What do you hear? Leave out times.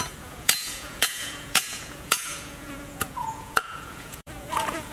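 Cleaver blade knocking against a wooden cutting board in irregular single strikes, about a dozen, as ginger is sliced, with insects buzzing.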